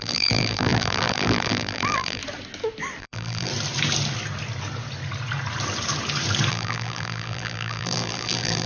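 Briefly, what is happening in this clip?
A tap running into a stainless steel sink, water splashing steadily.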